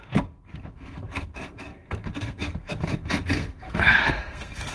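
Irregular scraping and knocking of a tankless water heater's vent pipe and its plastic wall termination being twisted and pushed into place by a gloved hand, with a louder scrape about four seconds in.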